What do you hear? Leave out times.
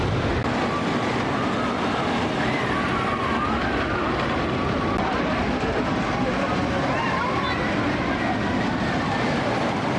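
A wooden roller coaster train running along its track, a steady, loud noise, with people's voices mixed in.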